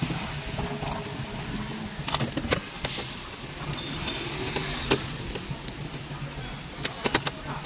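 Scattered light clicks and taps of a screwdriver and hands working the mounting screws and metal brackets of a car's dashboard head unit, with a quick run of clicks near the end, over a steady low hum.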